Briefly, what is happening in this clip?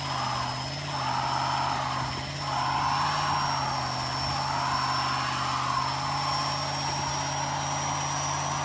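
Old rat-rod pickup engine idling.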